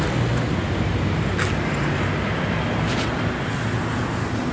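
A vehicle engine running steadily with a low rumble, with a couple of faint clicks over it.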